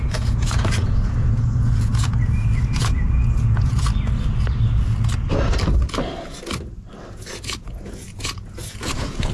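Footsteps crunching and scraping over the ground, with scattered clicks over a steady low rumble. About five and a half seconds in there is a thump and the rumble stops, leaving light clicks and rustling.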